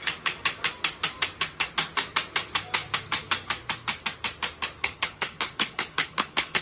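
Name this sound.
chopping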